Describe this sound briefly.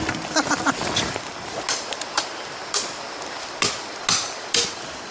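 Machete chopping into a sapling: a series of sharp blows at irregular spacing.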